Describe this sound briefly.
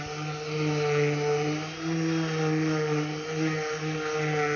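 Electric random orbital sander running steadily on a wooden board, smoothing a freshly carved piece. Its motor hum wavers slightly in pitch as it is pressed into the wood, over a hiss from the sanding pad.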